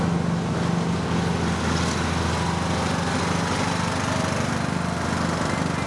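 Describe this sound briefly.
John Deere riding lawn tractor running steadily while mowing, its engine and cutting deck giving a continuous drone, with a few brief ticks now and then.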